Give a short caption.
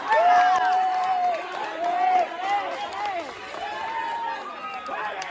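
Many overlapping voices of players and onlookers shouting and calling out, a few of them held as long cries.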